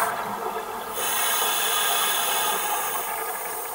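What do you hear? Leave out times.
Scuba diver breathing through a regulator underwater: stretches of hissing inhalation.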